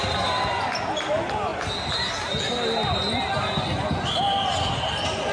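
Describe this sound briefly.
Basketball game noise in an echoing gym: a ball bouncing on the hardwood court and sneakers squeaking, with spectators and players calling out throughout.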